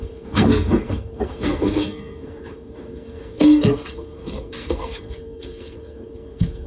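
Cookware being handled: a black pot picked up and set down with several knocks and clatters, the sharpest about a third of the way in and a smaller thump near the end, over a steady faint hum.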